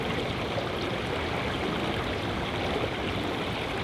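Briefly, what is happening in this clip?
Creek water running steadily over rocks, an even rushing hiss.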